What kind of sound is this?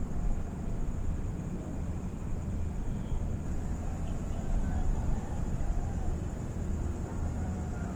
Soundscapes > Other
250801 041552 PH Early morning in a calm Filipino suburb
Early morning atmosphere in a calm Filipino suburban area, with fog horn. I made this recording at about 4:15AM, from the terrace of a house located at Santa Monica Heights, which is a costal residential area near Calapan city (oriental Mindoro, Philippines). One can hear the early morning atmosphere of this place, with some crickets and other insects chirping, as well as very distant roosters, fishermen’s motorboats, machineries, dog barking, and more. At #0:28, one can hear the fog horn of a ship leaving the harbour of the city. Recorded in August 2025 with a Zoom H5studio (built-in XY microphones). Fade in/out applied in Audacity.
fog-horn, field-recording, dog, rooster, chirping, suburban, Philippines, chirp, insects, chirrup, dogs, motorboat, Calapan-city, motorboats, roosters, barking, ambience, atmosphere